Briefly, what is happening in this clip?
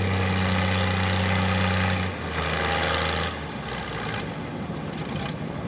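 Antique farm tractor engine running hard under load, pulling a weight-transfer sled with a steady, even note.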